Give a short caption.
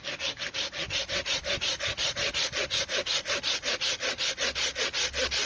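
Hand saw cutting through wood with quick, even back-and-forth strokes.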